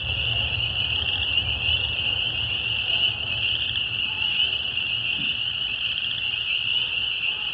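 Chorus of many frogs calling at once: a dense, steady, high-pitched peeping, with a faint low rumble underneath.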